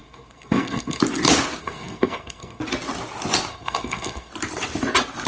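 Corrugated cardboard box being pulled open by hand: irregular scraping, rustling and clicks of the flaps and tape, with one sharp loud click a little under one and a half seconds in.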